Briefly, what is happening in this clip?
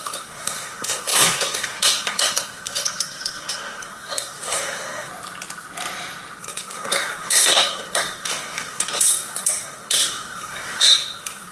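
Metal tool clicks, clanks and scrapes, coming irregularly, as a bicycle crank arm is taken off with a crank puller turned by an adjustable wrench.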